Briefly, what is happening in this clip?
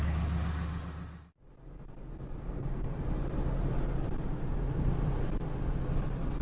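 2003 Ford F-250 Super Duty's 6.8L V-10 heard from inside the cab while cruising on the highway: a steady engine drone with tyre and road noise. The owner reckons the new spark plugs and ignition coil have cured its misfire.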